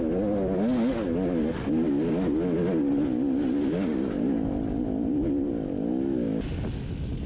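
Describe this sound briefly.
Dirt bike engine revving up and down in quick, repeated throttle bursts as the bike climbs over rocks.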